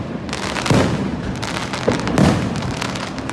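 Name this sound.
fireworks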